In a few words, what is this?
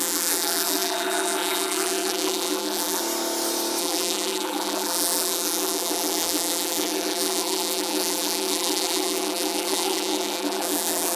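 pressure washer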